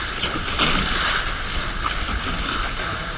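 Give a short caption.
Hobie 16 catamaran's hulls cutting through choppy water under sail: a steady rush of water and spray, with a few small splashes.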